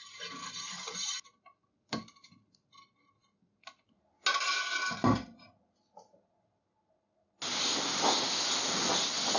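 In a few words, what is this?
spray paint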